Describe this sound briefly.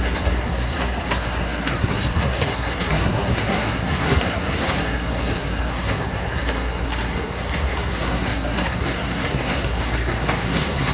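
Passenger trains moving on the station tracks. First a loud, even rumble of a train pulling away.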